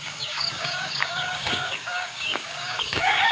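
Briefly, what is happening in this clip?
Chickens clucking and calling.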